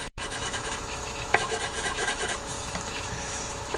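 Colored pencil rubbing and scratching on paper in quick shading strokes, faint over a steady hiss. The sound drops out completely for a split second near the start.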